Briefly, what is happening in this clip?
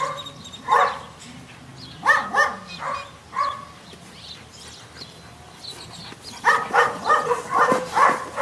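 Dog barking in three bouts of quick, loud barks, with short pauses between the bouts.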